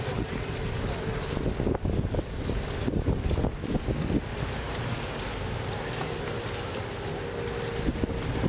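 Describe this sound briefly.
Small outboard motor on an inflatable dinghy running steadily at speed, a constant drone that wavers slightly in pitch, with wind buffeting the microphone in repeated gusts.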